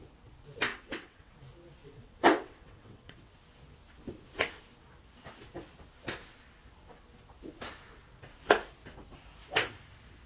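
Golf clubs striking balls at a driving range: about seven sharp cracks at irregular intervals, the loudest about two and a half seconds in and twice near the end, with fainter ticks between.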